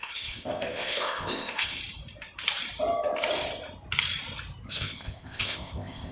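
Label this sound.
ratchet wrench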